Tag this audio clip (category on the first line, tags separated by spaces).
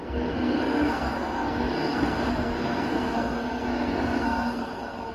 Soundscapes > Urban
tram traffic vehicle